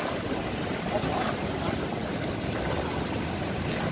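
Surf breaking and washing over a sandy beach, with wind rumbling on the microphone.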